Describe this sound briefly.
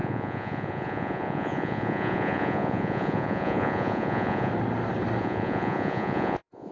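Large helicopter flying low overhead, its rotors and engines making a loud, steady noise.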